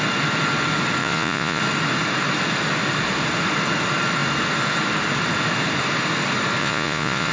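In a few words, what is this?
CNC router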